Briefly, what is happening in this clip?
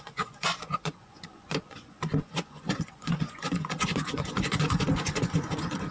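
Metal spoon stirring freshly activated glue slime in a bowl.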